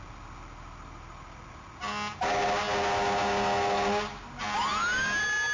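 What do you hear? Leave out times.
Fire trucks' warning devices.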